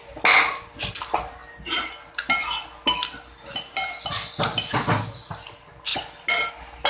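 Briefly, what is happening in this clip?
Metal spoon clinking and scraping against a ceramic bowl as food is scooped from it: a string of sharp, irregular clinks with quieter scraping between.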